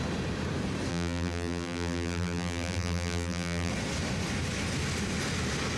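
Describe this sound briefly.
Freight cars of a passing mixed freight train (tank cars and covered hoppers) rolling by: a steady, loud noise of steel wheels running on the rails.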